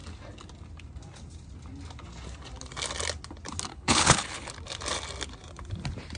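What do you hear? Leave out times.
Plastic snack packaging crinkling and rustling as an armful of items is handled, in scattered bursts.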